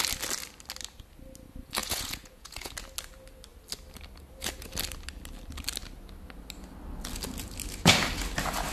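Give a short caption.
Plastic wrapping and a foam packing sheet crinkling and rustling as hands pull them out of a cardboard box, in irregular bursts.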